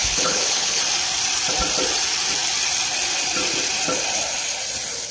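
Hand-operated suction gun drawing leftover coolant and air out of a tractor engine block's water passage through a thin tube: a steady watery hiss that cuts off sharply near the end.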